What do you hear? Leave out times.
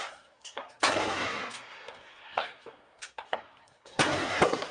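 Rifle shots at a shooting range, with a dozen or more loud reports from several guns coming at irregular intervals. Some come in quick runs, and each has an echoing, ringing tail.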